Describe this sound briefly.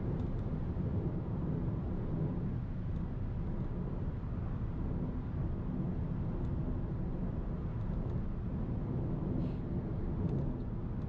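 Audi A3 driving at steady highway speed, heard from inside the car: a constant low rumble of tyres on rough asphalt, engine and wind.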